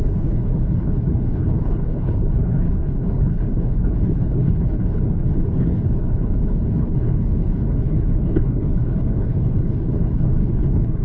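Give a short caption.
Boeing 737-800 main-cabin noise heard from a window seat: a steady rumble of the CFM56-7B engines and rushing air, with several faint steady whining tones above it.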